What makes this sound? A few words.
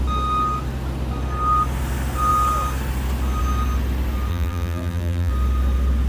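reversing alarm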